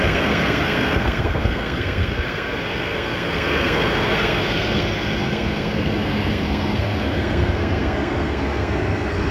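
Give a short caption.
2017 Bobcat T770 compact track loader's diesel engine running steadily, its pitch shifting slightly a few times.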